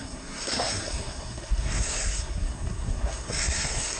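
Sea water splashing and hissing against a fishing kayak's hull in choppy water, in washes every second or two, over a low rumble of wind on the microphone.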